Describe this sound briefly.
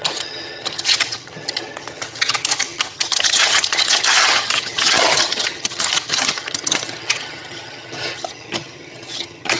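Crinkling and tearing of a foil trading-card pack wrapper as it is opened and handled, in two long stretches, with short clicks and slides of cards being handled in between.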